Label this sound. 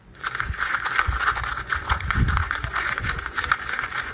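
candy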